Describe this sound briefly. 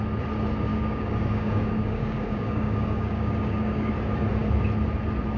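A fast ferry's engines droning steadily, a low hum with a thin higher whine, over the rush of its churning wake.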